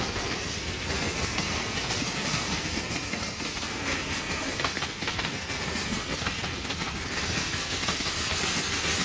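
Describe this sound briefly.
A freight train's lead GE C40-8W diesel locomotives pass close by.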